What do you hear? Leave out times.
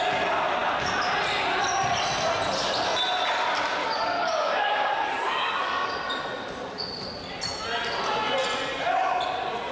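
Basketball game sounds echoing in an arena hall: a ball bouncing on the court and players' and spectators' voices.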